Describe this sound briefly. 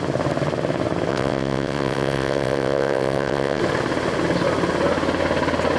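NH90 military helicopter flying low overhead: the fast, steady chop of its main rotor over the engine noise.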